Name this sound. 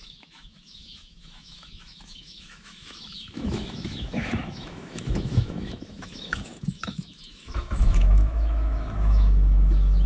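car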